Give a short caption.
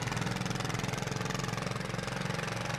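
Small garden tractor engine running steadily.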